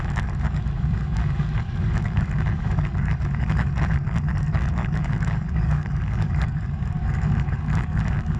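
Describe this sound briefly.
Steady rushing wind on the microphone of a camera mounted on a moving vehicle, a continuous low rumble with a hiss over it.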